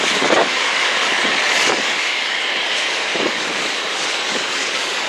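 Airbus A310 jet airliner on final approach, its engines making a steady roar, with a few short thumps about every one and a half seconds.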